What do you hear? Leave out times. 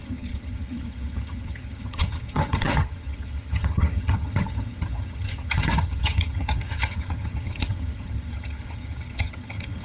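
Filmoplast self-adhesive paper tape being peeled and pressed along the edge of a paper book cover.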